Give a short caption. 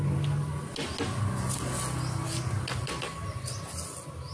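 Small plastic hand rake digging in loose potting soil in a plastic pot, giving sharp clicks and scrapes, several in quick pairs, over a low background hum.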